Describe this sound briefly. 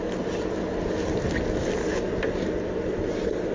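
Steady hum of an idling vehicle.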